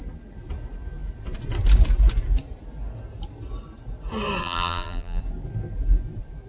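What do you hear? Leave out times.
Low rumble of a vehicle driving slowly over a snow-covered road, heard from inside the cabin.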